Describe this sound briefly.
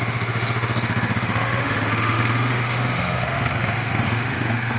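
ATV engines running steadily at low trail speed over rock.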